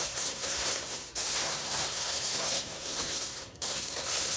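Aluminum foil crinkling and rustling as it is pressed by hand into a cardboard box, in irregular bursts with two brief pauses.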